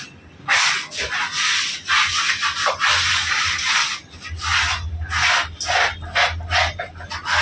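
Hands rubbing and smoothing freshly pasted wallpaper flat against a wall, in a run of irregular rubbing strokes.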